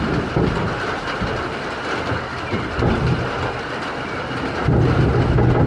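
Steady rain noise on the barn roof, with several dull thuds and rustles as a goat pushes its head and horns against a person; the loudest thuds come near the end.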